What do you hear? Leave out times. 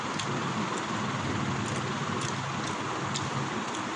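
Steady background noise: an even hiss with a low hum underneath, and a few faint ticks.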